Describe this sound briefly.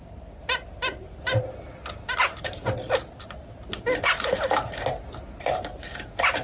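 Zebra finches calling in a cage: short, high calls, some single and some in quick runs.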